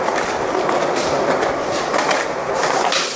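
Skateboard wheels rolling on smooth concrete, a steady rumble with a few sharp clicks, fading near the end as the board rolls away.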